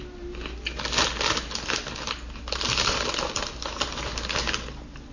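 Foil snack bag of Crunchy Cheetos crinkling and rustling in a run of bursts as a hand handles it and reaches in among the chips, starting about a second in.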